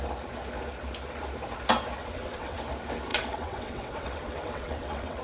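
Tomato sauce simmering steadily in a pan, with three sharp clicks of kitchen tongs as cuttlefish pieces are lifted into it.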